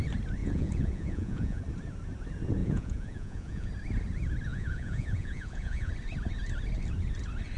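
Wind buffeting the microphone, a loud low rumble throughout, with a faint wavering high whine running beneath it for most of the time.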